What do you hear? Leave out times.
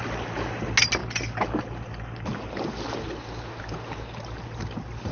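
Sea water washing against rocks under a steady low rumble, with scattered knocks and clatters of camping gear being moved and loaded onto a kayak.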